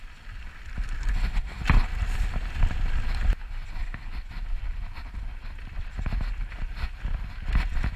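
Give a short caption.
Downhill mountain bike descending a dry, dusty dirt trail: wind buffeting the camera microphone as a constant low rumble, tyres rolling over loose dirt and stones, and the bike rattling and knocking over bumps.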